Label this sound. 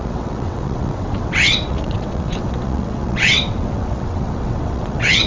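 bird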